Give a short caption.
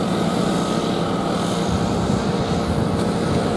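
Road traffic engines, mainly goods trucks, running steadily as they pass.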